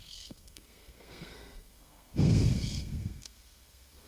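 A man breathing close to a handheld microphone: a faint intake near the start, then a heavy exhale like a sigh, about a second long, a little past halfway.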